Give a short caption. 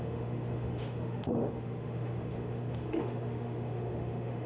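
Kitchen utensil clatter at a non-stick frying pan on a gas stove: a spoon and the pan knocking as oil is spread.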